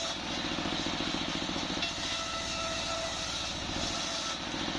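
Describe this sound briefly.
Stationary single-cylinder diesel engine running steadily, belt-driving a table circular saw as its blade rips lengthwise through a jackfruit-wood plank.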